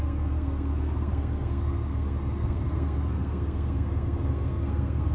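Cabin sound of a New Flyer Xcelsior XDE60 diesel-electric hybrid articulated bus with a Cummins ISL9 diesel and Allison H 50 EP hybrid drive: a steady low drone from the drivetrain with a faint steady whine above it.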